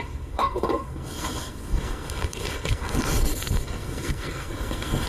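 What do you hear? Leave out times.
A cloth rag rubbing and wiping over the face of a new brake rotor to clean off any oil.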